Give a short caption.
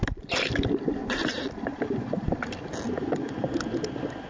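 Water moving around an underwater camera.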